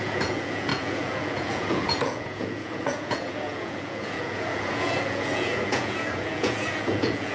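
Sharp metallic clinks of a butcher's knife, about eight irregular strikes, over the steady background noise of a busy meat market.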